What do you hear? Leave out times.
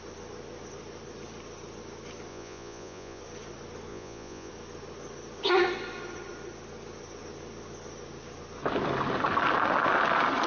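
Steady high chirring of night insects such as crickets.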